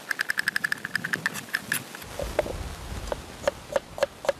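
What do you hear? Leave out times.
Chef's knife chopping on a plastic cutting board.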